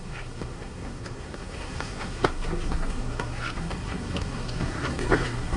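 A person chewing a mouthful of rice with crunchy fried-garlic chili crisp: irregular small crunches and clicks from the mouth.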